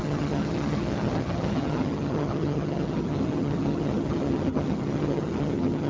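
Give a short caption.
WWII-era LVT amphibious tractor's engine running loudly and steadily while the vehicle moves through water.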